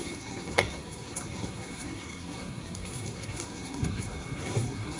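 Wooden spatula stirring a coconut-milk stew in a metal wok: wet sloshing of the liquid, with a sharp knock of the spatula against the pan about a second in.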